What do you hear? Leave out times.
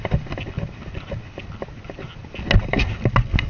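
A ridden horse moving over beach sand.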